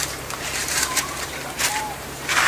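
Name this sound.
animal call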